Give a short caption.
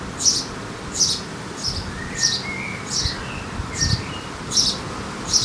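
House sparrow chirping.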